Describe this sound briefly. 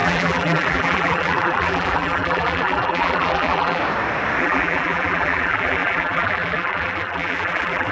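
Cessna 208B Grand Caravan's single turboprop engine and propeller on landing approach: a steady rushing drone that grows louder as the plane nears.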